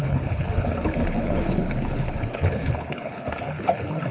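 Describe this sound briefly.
Underwater sound of a diver breathing on a hookah regulator.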